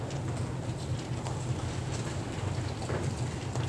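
Bible pages being turned at a lectern microphone: faint, scattered ticks and rustles over a steady low room hum.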